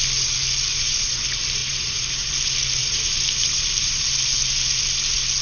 Malton, UK - water leaking from borehole ...
water leaking from borehole ... supplies to an irrigation system ... dpa 4060s in parabolic to mixpre3 ... spraying a potato crop ...